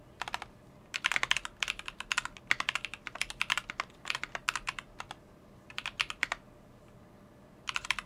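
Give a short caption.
Fast typing on a Tofu65 mechanical keyboard with a brass plate, PBT keycaps and stock Holy Panda tactile switches: dense runs of key clacks with short breaks.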